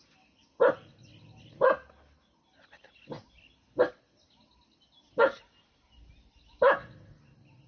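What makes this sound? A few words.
dog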